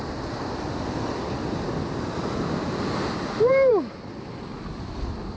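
Surf washing up over sand and against boulders in a steady rush, with wind on the microphone. About three and a half seconds in, a brief loud cry rises and then falls in pitch over the noise.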